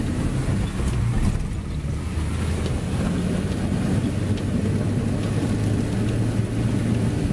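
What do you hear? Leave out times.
Car engine running, heard from inside the cabin in heavy rain: a steady low rumble with a few light ticks.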